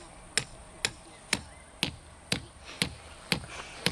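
Steady hammering with a rock: ten even knocks, about two a second, each with a short dull ring that drops in pitch.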